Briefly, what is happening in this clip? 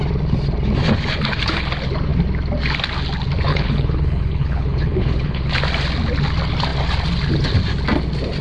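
Yamaha 60 hp outboard motor running at low, steady revs on a small aluminium boat.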